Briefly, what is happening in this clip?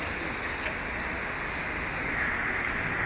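Steady street ambience at night.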